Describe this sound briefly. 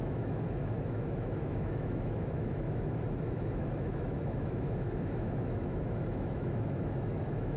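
Steady noise of jet aircraft in flight, engines and airflow.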